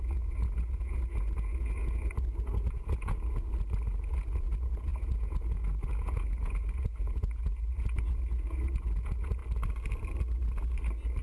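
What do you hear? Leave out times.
Mountain bike ridden fast over a rough dirt trail, heard through an action camera on the bike: a constant low rumble of wind and vibration on the microphone, with continual rattling and knocking from the bike and camera mount over bumps.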